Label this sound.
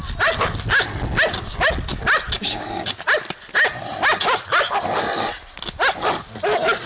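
dog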